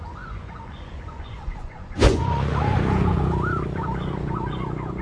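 A slingshot fired once about two seconds in, a single sharp snap, taken at green pigeons in a tree. A motor vehicle's engine hum swells right after and slowly fades, and small birds chirp throughout.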